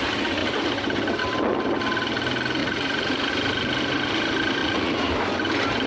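Engine of the vehicle carrying the recorder, running steadily as it drives along a road, with road and tyre noise.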